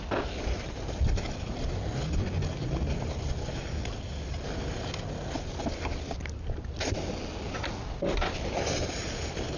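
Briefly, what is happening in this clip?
Hot clothes iron pressed and slid over a wet cloth on wooden strips, steaming the wood to soften it for bending.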